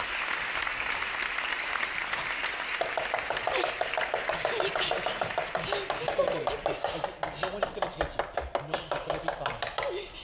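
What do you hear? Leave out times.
Audience applause.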